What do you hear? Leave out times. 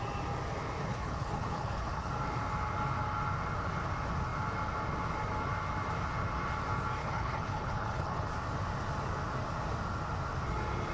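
Siemens VAL 208 rubber-tyred automatic metro train pulling away from a standstill.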